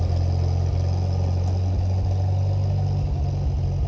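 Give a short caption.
Farmall 450 tractor engine running steadily under load, a deep engine hum.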